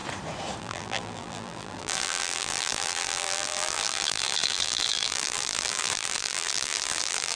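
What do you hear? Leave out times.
A knife blade shaving thin curls off a stick of split firewood to make a feather stick: faint scraping strokes with small clicks.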